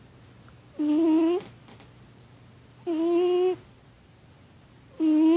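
Sleeping domestic cat snoring, with a short, steady squeaky tone on each breath, three times about two seconds apart.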